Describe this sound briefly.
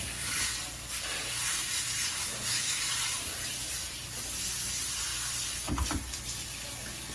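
Kitchen tap water running and splashing over a cleaned blue crab and into a metal strainer in a stainless-steel sink as the crab is rinsed, with a few brief knocks along the way.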